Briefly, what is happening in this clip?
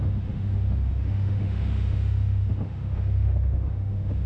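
Wind buffeting the microphone over the low rumble of a sportfishing boat at sea.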